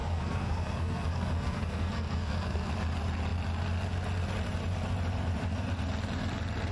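Pickup truck engine running steadily at low revs, a deep even drone, as it pulls a loaded trailer at a crawl; the sound fades in at the very start.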